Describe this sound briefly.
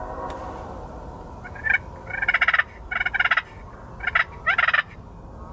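Turkey hen yelps scratched out on a pot-and-peg friction call, in runs of quick evenly spaced notes.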